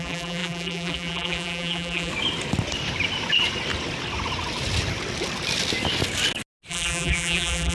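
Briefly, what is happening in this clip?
Small birds chirping in short twittering runs over a steady outdoor hiss.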